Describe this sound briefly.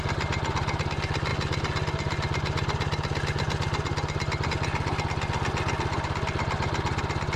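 Motor Sich walk-behind tractor's engine running steadily.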